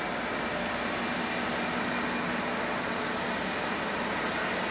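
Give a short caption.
Colas Rail Class 56 diesel locomotive's 16-cylinder engine running steadily as it hauls a train of timber wagons slowly along the track.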